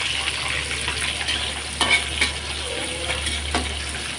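Milkfish and tilapia frying in hot oil in a wok, a steady sizzle. A metal spatula scrapes and knocks against the wok a few times about two seconds in and once more near the end.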